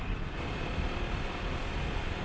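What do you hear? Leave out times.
Honda PCX scooter riding through city traffic: a steady rush of wind over the microphone mixed with the scooter's engine drone.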